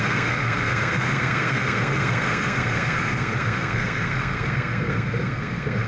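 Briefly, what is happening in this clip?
Wind rush and road noise from a classic Oldsmobile Cutlass driving, picked up by a hood-mounted camera, fading gradually away.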